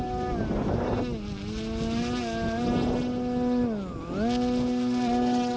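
Propeller and motor of a 3D foam RC airplane whining while it hangs on the prop, the pitch rising and falling with the throttle and dipping sharply about four seconds in before coming back up. The whine cuts off near the end as the plane comes down nose-first onto the tarmac.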